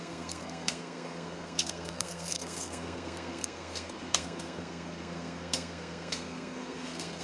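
Scattered light clicks and taps of kitchen utensils, a jar and spoon over a steel plate, above a steady low hum.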